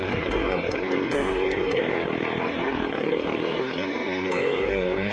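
Motorcycle engine running steadily while the bike rides along, heard loud and close from a camera mounted on the motorcycle itself.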